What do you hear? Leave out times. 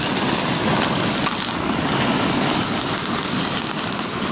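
Cooking noise from pork offal being prepared: repeated knocks and scraping of utensils over a steady sizzle-like hiss.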